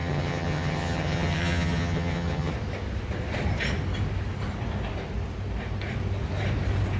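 Freight train of double-stack container well cars rolling slowly, a steady low rumble with a few sharp metallic clanks, the loudest about two and four seconds in.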